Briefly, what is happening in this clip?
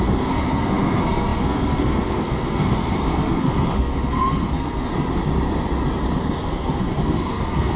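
Canadian National freight train rolling steadily through a grade crossing: a continuous rumble of railcars on the rails, with a faint steady high tone above it.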